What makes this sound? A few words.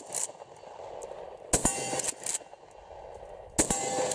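shotgun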